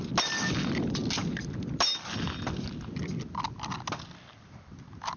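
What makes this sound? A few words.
handgun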